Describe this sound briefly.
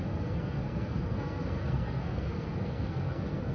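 Steady rumble of a TGV high-speed train running at speed, heard from inside the passenger coach.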